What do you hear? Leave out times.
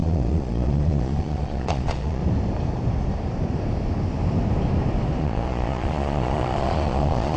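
Steady wind rumble on the microphone with rolling road noise from a ride along a paved street.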